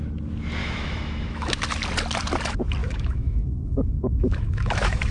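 Steady low wind rumble over water lapping at a kayak hull, with a cluster of short clicks and splashes about one and a half seconds in and a few sharp ticks around three and a half seconds in as a sea robin is handled at the side.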